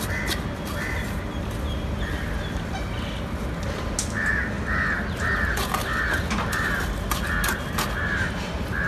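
A crow cawing repeatedly: a few faint caws at first, then a run of about nine louder caws, roughly two a second, through the second half. Scattered sharp taps of bricklayers' trowels on brick sound beneath it.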